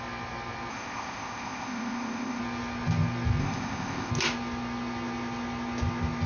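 Steady electrical hum made of several steady tones, with a stronger low tone coming in about one and a half seconds in. A few low thumps fall around two and a half and five and a half seconds in, and there is one sharp click about four seconds in.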